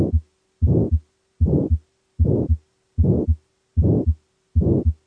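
Stethoscope recording of an aortic stenosis heart: regular beats at about 75 a minute, each a first heart sound followed by a crescendo-decrescendo systolic ejection murmur that rises and then falls in intensity before the second heart sound.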